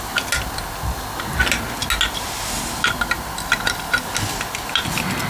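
Scattered small clicks and light taps from handling a condenser microphone's circuit board and metal mesh body while fitting them back together.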